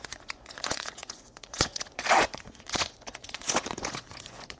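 A trading card pack's wrapper being torn open and crinkled by hand: a run of crackles and rips, with a few louder tears about two to four seconds in.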